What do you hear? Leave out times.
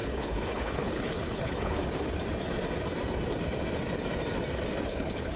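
Freight train cars rolling steadily past at close range. Tank cars and boxcars make a continuous rumble of steel wheels on rail.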